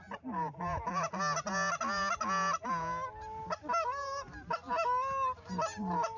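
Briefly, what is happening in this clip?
Canada geese honking and clucking, many short calls overlapping in a dense chorus.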